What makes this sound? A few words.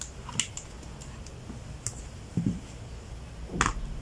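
book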